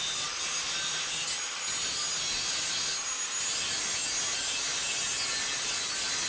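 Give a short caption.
Handheld power tool working metal.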